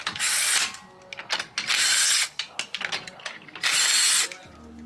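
Compact cordless ratchet spinning lug nuts off a car's front wheel: three runs of about half a second each, with short clicks between them.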